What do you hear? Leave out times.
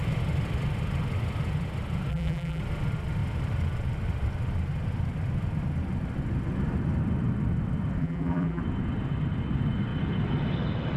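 Airbus A321-211's CFM56 jet engines running as the airliner moves on the ground: a steady low rumble with a thin high whine.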